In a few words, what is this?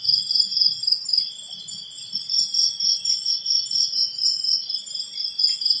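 insects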